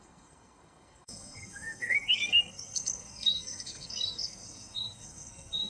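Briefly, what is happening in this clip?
Small songbirds chirping.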